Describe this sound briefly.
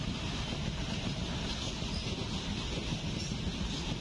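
Horn of twin WDG3A diesel locomotives sounding a chord of several tones.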